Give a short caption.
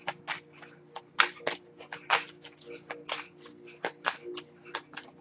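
A deck of oracle cards being shuffled by hand.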